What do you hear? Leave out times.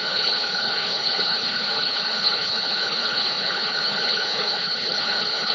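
Gas brazing torch flame hissing steadily as it heats a copper tube joint on a steel condenser for brazing with bronze rod.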